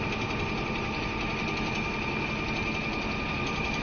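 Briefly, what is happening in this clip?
Richpeace heating-wire sewing machine stitching steadily over grid fabric: a fast, even needle rhythm with a steady high whine.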